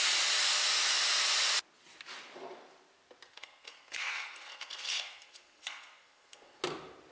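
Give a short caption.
Angle grinder fitted with a homemade belt power-file attachment running steadily.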